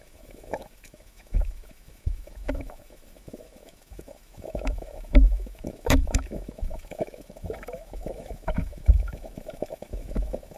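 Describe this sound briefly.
Underwater sound through an action camera's waterproof housing submerged in a pond: muffled gurgling with scattered dull knocks and low thumps.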